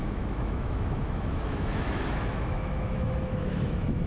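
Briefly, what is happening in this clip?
Road and wind noise inside a moving car: a steady low rumble with a constant hiss.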